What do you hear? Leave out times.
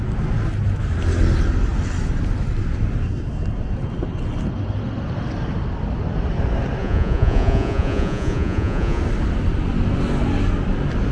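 City road traffic: cars passing on a multi-lane road, a steady low rumble of engines and tyres.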